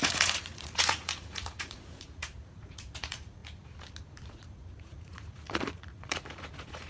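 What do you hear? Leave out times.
A sharp click.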